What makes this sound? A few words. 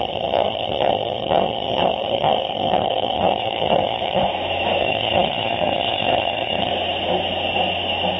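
steam locomotive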